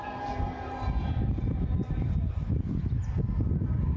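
Wind buffeting the microphone: a loud, uneven low rumble that grows stronger about a second in.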